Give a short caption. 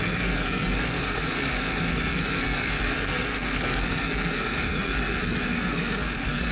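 Ski-Doo 1200 4-TEC snowmobile's three-cylinder four-stroke engine running steadily at cruising speed, under a constant rush of wind and snow noise.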